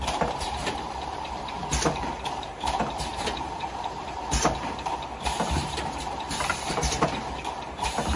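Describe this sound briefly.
Automatic bottle filling, foil-sealing and capping machine running.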